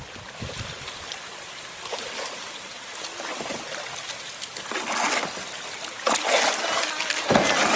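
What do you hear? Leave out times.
Kayak paddling on a shallow river.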